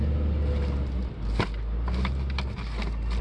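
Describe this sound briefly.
Loose junk parts clattering in a cardboard box as a hand rummages through them: a string of sharp knocks, clinks and rattles of metal, glass and plastic.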